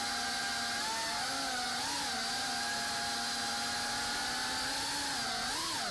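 FPV quadcopter's electric motors and propellers whining. The pitch holds steady, then dips and rises several times near the end as the throttle changes.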